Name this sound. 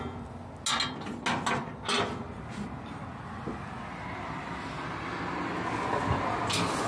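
grill door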